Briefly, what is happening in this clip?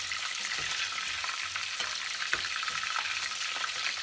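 Battered salt cod (baccalà) deep-frying in a steel pot of hot oil: a steady, dense sizzle and crackle throughout, with a few soft thumps.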